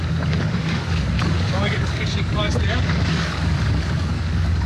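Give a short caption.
A boat's outboard engine running steadily at low speed, with wind on the microphone and sea noise.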